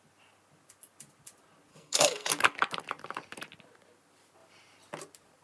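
A quick run of sharp clattering clicks lasting about a second and a half, then one more click near the end: a plastic comb and scissors being handled while she trims her own hair.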